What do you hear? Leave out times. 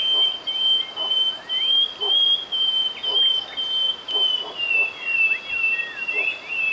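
Countryside birds singing and calling.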